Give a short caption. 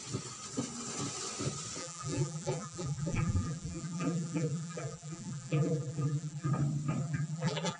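Hands working on the steel housing of a Yanmar rice husker as it is taken apart to change its rubber hulling rolls: scattered clicks, knocks and rubbing of metal parts against the machine and the wooden bench.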